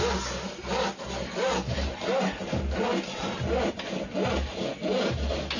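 Metal spoon scraping around a steel wok as a thick cream sauce is stirred: a regular rasping stroke about one and a half times a second.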